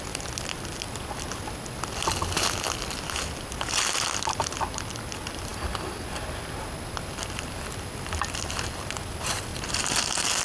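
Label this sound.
dry leaves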